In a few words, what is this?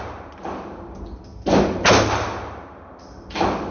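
pistol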